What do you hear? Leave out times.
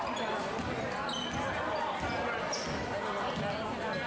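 Basketball game sounds in a large gym: a ball dribbled on the hardwood court and spectators talking and shouting.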